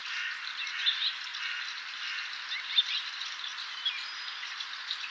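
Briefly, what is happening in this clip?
Dawn chorus: several songbirds singing at once, with overlapping chirps and trills throughout, over a steady background hiss.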